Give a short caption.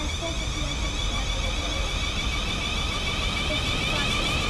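South Western Railway electric multiple unit approaching and running in alongside the platform, its traction equipment whining in several steady high tones that grow louder as it nears, over a low rumble.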